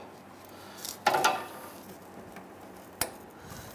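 Small plastic and metal parts being handled at the fuel-line nipples of a fuel pump module: a brief clatter about a second in, then a single sharp click a little past three seconds.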